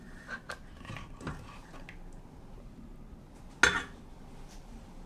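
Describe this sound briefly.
Dishes and utensils clinking as the cooked dish is served: a few light knocks and scrapes.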